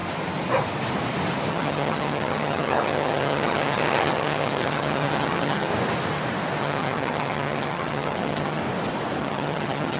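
Steady wash of ocean surf on a beach, with two short faint sounds about a second and two and a half seconds in.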